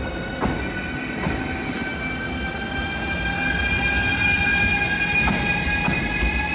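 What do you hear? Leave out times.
ES2G Lastochka electric multiple unit pulling away: a whine of several tones climbs steadily in pitch as it accelerates.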